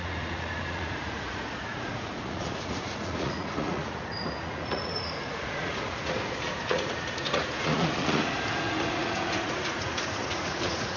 Soundscapes > Urban
A garbage truck collecting garbage in my neighborhood. Various bangs and compressors and idling engine.